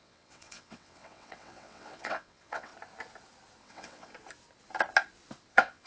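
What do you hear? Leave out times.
Recycled-plastic Green Toys fire truck and figures being handled by hand: light plastic clicks and taps.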